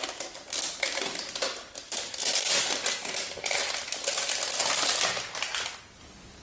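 Thin clear plastic bag crinkling and rustling as a pencil box is slid out of it: a dense run of small crackles, loudest about two seconds in, stopping about five and a half seconds in.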